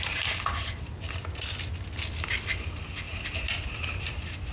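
Light clicks and scrapes of a small retractable tape measure as its tape is pulled out and held taut, with one sharper click near the end.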